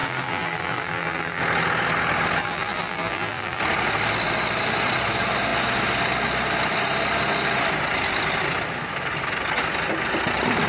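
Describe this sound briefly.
Mahindra 275 DI tractor's diesel engine running steadily under heavy load as it strains to haul a loaded trolley out of mud, its front wheels lifting.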